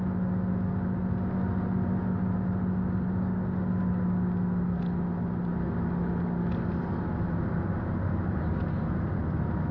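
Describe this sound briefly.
Interior of a city transit bus cruising at steady speed: a continuous engine drone with road and tyre noise.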